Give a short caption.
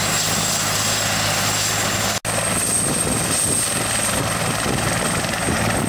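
Turbine helicopters running with rotors turning, in several cut-together shots: first a Hughes 500 on the ground, with rotor chop under a high turbine whistle.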